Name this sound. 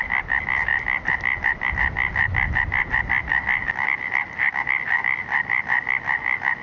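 frog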